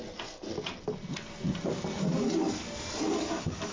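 Hand tool scraping and rubbing against the wooden ceiling boards and joists, with scattered clicks and knocks.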